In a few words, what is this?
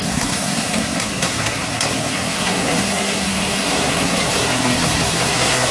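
forklift engine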